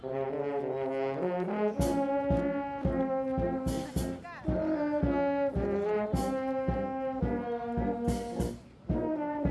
Площа Перемоги, Костянтинівка, Донецька область, Украина - Игра летнего духового оркестра
Звуки сквера и игра духового оркестра